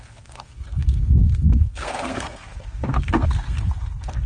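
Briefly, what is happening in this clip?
Shallow muddy water sloshing and splashing in irregular bursts as a plastic bucket scoops through it and hands grope in the mud, over a low wind noise on the microphone.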